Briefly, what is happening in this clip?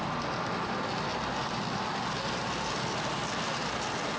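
Steady din of a crowded exhibition hall, many voices mixed with model trains running on the layout.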